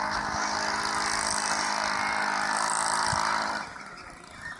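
A steady motor hum holding one pitch for about four seconds, then stopping abruptly.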